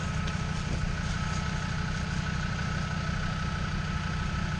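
Land Rover Defender TD5's five-cylinder turbodiesel idling steadily, with a faint steady high whine over the low engine beat.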